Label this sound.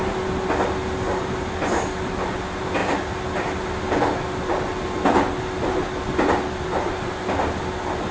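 electric train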